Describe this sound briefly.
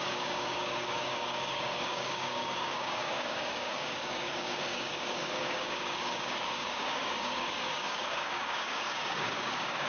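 Paper egg tray production line running.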